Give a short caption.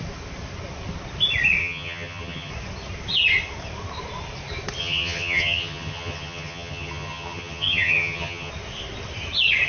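Small birds calling in the tree canopy.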